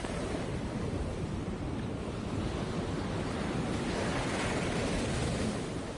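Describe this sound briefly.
Surf breaking on a sandy beach, waves rushing in and falling back in slow swells.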